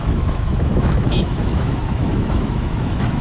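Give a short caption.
Wind rushing over the microphone of a moving vehicle, with engine and road noise from the rough dirt road underneath.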